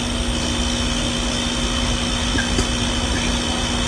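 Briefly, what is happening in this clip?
A steady machine hum with a low rumble and a faint hiss, unchanging throughout.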